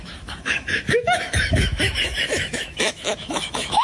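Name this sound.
laughter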